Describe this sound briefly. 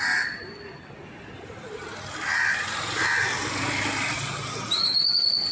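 Birds calling at intervals: harsh crow caws and short high chirps and whistles.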